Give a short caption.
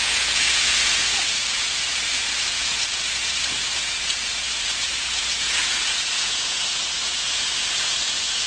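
Raw chicken pieces frying in a hot wok with browned garlic.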